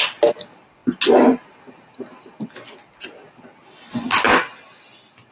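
Scattered small clicks and knocks with a few brief rustles, picked up over an open video-call microphone; the loudest knock comes about three-quarters of the way in.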